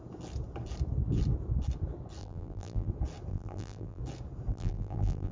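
A small hand tool working at the brake caliper's pins on a 2000 Ford F-150: quiet metal scraping and clicking, against a steady high ticking about three times a second.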